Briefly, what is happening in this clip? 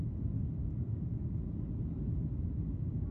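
Steady low rumble of a Boeing 737-800's CFM56 turbofan engines and rushing air, heard inside the passenger cabin during the climb after takeoff.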